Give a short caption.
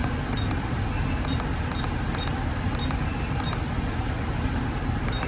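Keypad beeps of a VeriFone VX520 card payment terminal as an amount is keyed in: about eight short, high beeps at uneven intervals, one per key press. A steady low background hum runs under them.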